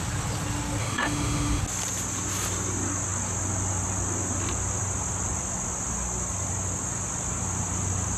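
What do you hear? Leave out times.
Steady high-pitched drone of insects outdoors, with faint scraping and scattered clicks from a hand chisel paring hardened epoxy wood putty on a table leg, two of the clicks sharper than the rest.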